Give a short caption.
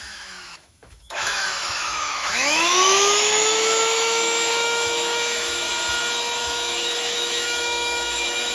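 Skil 100 electric hand planer cutting a foam surfboard blank.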